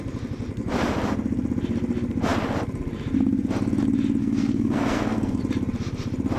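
Motorcycle engine running at low speed on a rough, rocky track, its exhaust beat steady; the engine note gets louder about three seconds in and holds for a couple of seconds. A few short clattering noises come in between.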